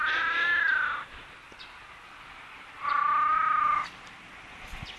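A domestic cat meowing twice: two drawn-out meows about a second each, the pitch rising slightly and falling away, the second about three seconds in.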